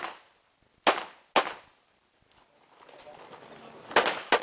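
Pistol shots fired in a timed course of fire: one just after the start, a pair about a second in, then after a pause of about two and a half seconds another quick pair near the end, each with a short echo.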